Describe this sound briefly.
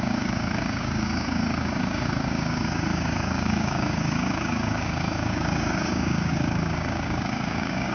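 Airbus H135 P3+ air ambulance helicopter's twin turbines and main rotor running loud and steady on the pad.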